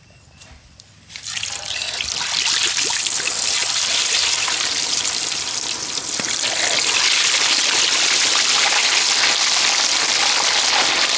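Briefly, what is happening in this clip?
Whole marinated country chickens deep-frying in a large pot of hot sesame (gingelly) oil.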